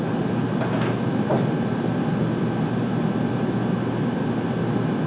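Steady background hiss of a small room, with a couple of faint soft clicks about a second in.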